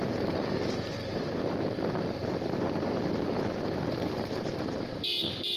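Motorcycle running along a rough dirt road, a steady mix of engine and wind noise, with two short horn beeps about five seconds in.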